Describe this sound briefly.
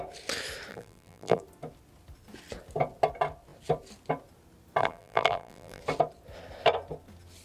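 A new steel camshaft being slid slowly by hand into a 5.7 Hemi engine block, its lobes and journals clinking and knocking against the cam bearing bores.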